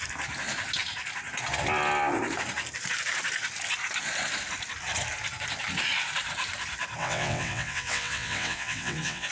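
A dog panting close by, in a steady rhythm of quick breaths, with one brief loud pitched cry about one and a half seconds in.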